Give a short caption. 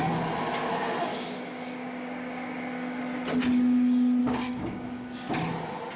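Warcom Maxima 30-6 hydraulic guillotine shear running: a steady hum from its hydraulic power unit.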